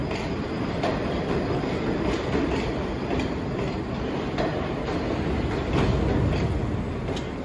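R62 New York City subway train rolling past along the station track, its wheels clacking over the rail joints under a steady rumble, with a brief thin wheel squeal near the end.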